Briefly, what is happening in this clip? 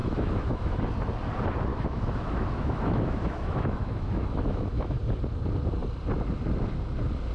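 Heavy wind rush buffeting the microphone on a moving motorbike, with the rumble of the ride underneath, steady throughout.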